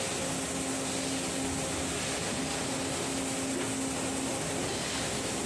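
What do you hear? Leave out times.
Electric extrusion blow molding machine running while it extrudes plastic parisons: a steady hum under a constant hiss of machine noise.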